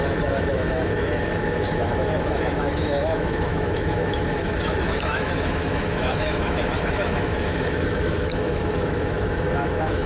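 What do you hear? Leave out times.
Ship's machinery running steadily, a constant drone, with indistinct voices over it and a few faint clicks.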